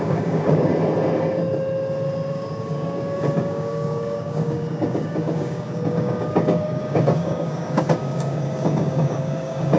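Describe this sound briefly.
Inverter and traction-motor whine of a JR West 521 series electric train with Toshiba IGBT-VVVF control, heard from inside the car. The pitch rises slowly as the train gathers speed, over a low running rumble.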